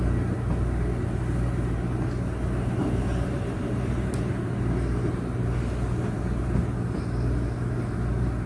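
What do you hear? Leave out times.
A steady low hum, even throughout.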